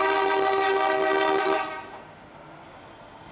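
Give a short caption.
Truck air horns sounding: a long blast.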